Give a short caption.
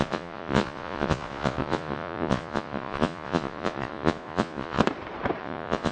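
Fireworks display.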